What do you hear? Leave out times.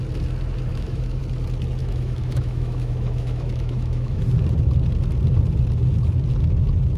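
Steady low rumble of a car's engine and tyres on wet pavement, heard from inside the cabin.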